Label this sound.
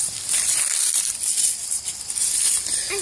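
leaves rustling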